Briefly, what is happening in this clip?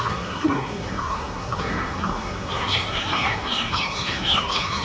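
Birds chirping and calling.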